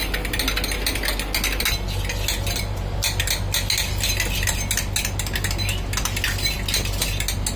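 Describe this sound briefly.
Two metal forks beating raw eggs in ceramic bowls: a quick, uneven clatter of tines tapping and scraping against the bowls.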